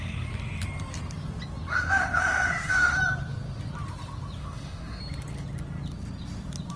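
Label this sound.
rooster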